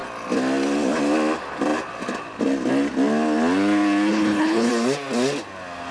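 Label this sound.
dirt bike engine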